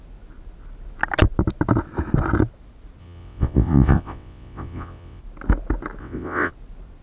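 Muffled knocks and splashing on a waterproof camera housing sitting at water level in a stream, in three bursts: one a little over a second in, one near the middle and one near the end.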